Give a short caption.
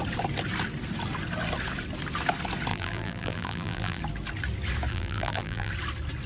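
Soaked gritty sand block crunching and crumbling in the hands, wet grit and muddy water dribbling and splashing into a basin of water, with many small crackles.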